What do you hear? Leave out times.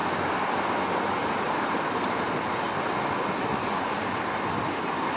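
Steady rumble of airport background noise: ground vehicles and distant jet engines.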